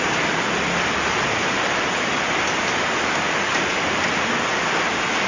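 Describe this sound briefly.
Steady, even hiss with a few faint clicks.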